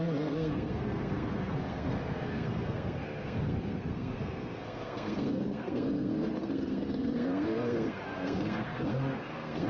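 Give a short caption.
Suzuki RM250 two-stroke motocross engine under hard riding, its pitch climbing and dropping again and again as the throttle is opened and shut.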